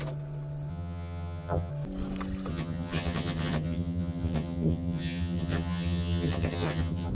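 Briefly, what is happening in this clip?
Boat engine running steadily at a low speed.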